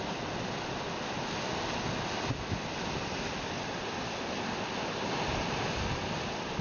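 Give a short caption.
Heavy sea surf breaking and washing around rocks below a cliff, a steady rushing noise.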